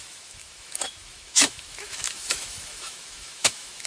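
Sharp clicks and knocks, about six in four seconds, the loudest a little over one and a half seconds in, from a pole-mounted harvesting sickle being worked into an oil palm's crown and knocking against the frond bases.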